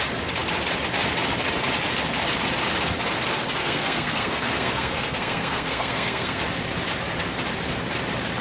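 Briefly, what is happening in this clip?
Rain and tyres running on a wet, muddy dirt road, heard from a camera mounted low on the side of a Toyota Land Cruiser, with wind buffeting the microphone.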